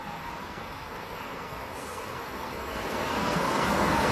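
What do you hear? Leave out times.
Ouigo TGV Duplex high-speed train running through a station at speed.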